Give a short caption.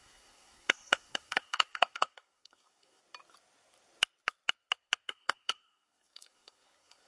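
Cutting a hole through a wooden carving bench with a chisel.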